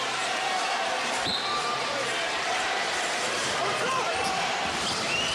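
Basketball being dribbled on a hardwood court over steady arena crowd noise, the bouncing more regular in the last second or so, with a couple of short sneaker squeaks.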